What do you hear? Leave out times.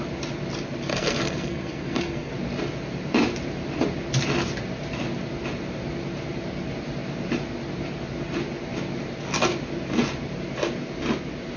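A person chewing a bite of thin-crust pizza close to the microphone: irregular short clicks and crunches from the mouth, over a steady low hum.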